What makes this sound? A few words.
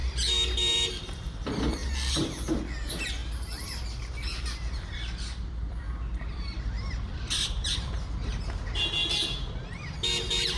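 parakeet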